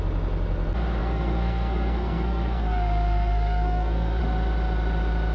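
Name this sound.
excavator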